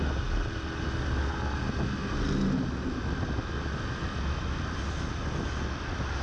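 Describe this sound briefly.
Motorbike riding along a road: a steady engine drone under wind rushing over the camera's microphone.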